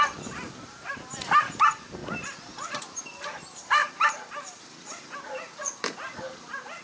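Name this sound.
dog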